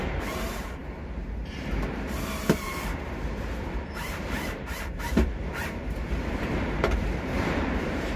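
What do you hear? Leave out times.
Knocking and rustling of a gloved hand working at a John Deere 5320 tractor's dashboard instrument cluster, over a low hum.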